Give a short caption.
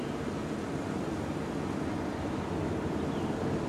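Steady rumbling noise of a distant twin-jet airliner's engines on final approach.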